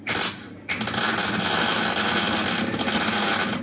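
MIG welding arc on steel, a short burst about a quarter second in, then a steady crackling bead for about three seconds that stops just before the end, as a tread bracket is welded to the square steel-tube stair stringer.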